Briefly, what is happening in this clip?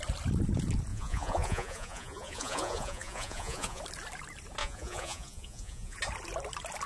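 Shallow pond water sloshing and trickling around a person wading, with small irregular splashes and drips.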